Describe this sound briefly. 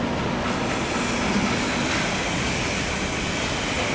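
Freight train of oil tank wagons rolling very slowly along the rails: a steady noise of wheels on track.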